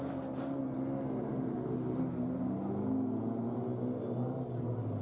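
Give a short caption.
Several lowered custom cars with loud exhausts revving and driving off one after another, their engine notes repeatedly rising and falling.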